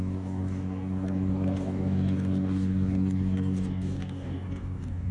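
An engine running steadily with a low, even-pitched hum that grows louder towards the middle and eases off near the end.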